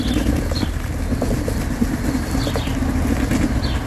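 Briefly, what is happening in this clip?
A flock of young racing pigeons flapping their wings as birds flutter up and land around the loft, with soft cooing.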